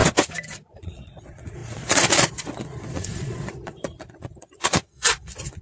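Handling noise from working on a laser printer: a couple of sharp clicks, a short clattering rattle, then two more sharp clicks, over a faint low steady hum.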